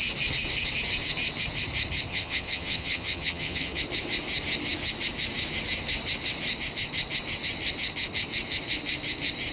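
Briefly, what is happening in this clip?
Cicadas singing: a dense, rapidly pulsing high buzz.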